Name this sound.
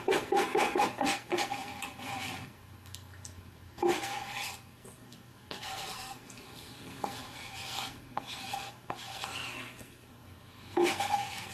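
spoon scraping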